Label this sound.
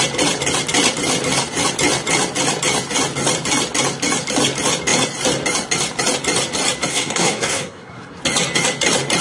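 stirring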